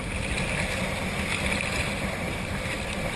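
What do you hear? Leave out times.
Steady wash of wind and small choppy waves lapping, with a few brief faint knocks.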